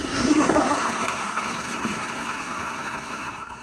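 2000 Crane Plumbing Placidus toilet flushing on a 1.6-gallon setting with the water pressure turned all the way up. The flush is a sudden, really loud rush of water that eases off gradually and dies away near the end.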